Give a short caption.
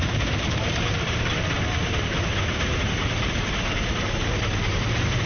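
Steady street traffic noise: a low rumble of running vehicle engines with a hiss over it, and no single sound standing out.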